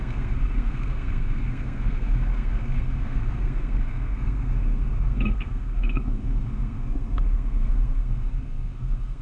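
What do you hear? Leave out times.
Steady low rumble of a car being driven, heard from a camera mounted on its hood: engine, tyre and wind noise.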